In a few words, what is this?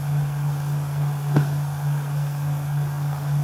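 hum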